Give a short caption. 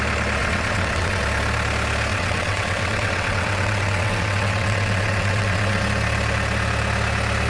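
A Case 590 Super M backhoe's 4T390 four-cylinder turbo diesel runs.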